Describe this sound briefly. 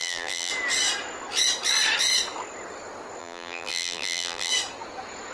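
Mixed wild bird chorus: many short chirps, trills and whistled glides from several birds.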